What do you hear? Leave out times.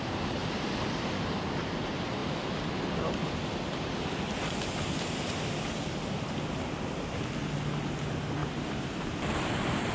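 Steady rush of a waterfall pouring into a lake.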